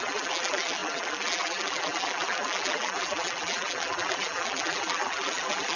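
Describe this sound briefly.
Rain falling steadily: a dense, even hiss that holds at one level without a break.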